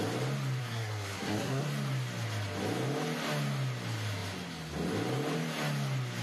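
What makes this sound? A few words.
van engine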